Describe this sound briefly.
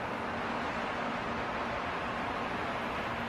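Steady vehicle noise.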